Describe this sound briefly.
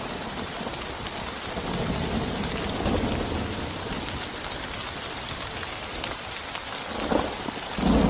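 Rain falling steadily onto a flat, puddled surface, a continuous dense patter of drops. Several low rumbles and thumps rise over it.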